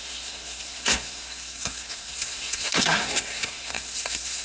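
Two thumps against a car: a sharp knock about half a second in, then a louder slam about two and a half seconds in, with lighter scuffs and clicks between.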